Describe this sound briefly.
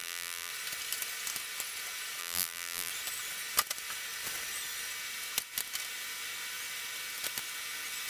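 Washing-machine wire harness being handled by hand while its electrical tape is stripped off: scattered small clicks and rustles.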